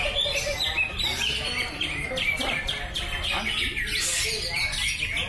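Caged cucak ijo (green leafbirds) singing together in a competition round: a dense, overlapping run of fast chirps, trills and whistled slurs.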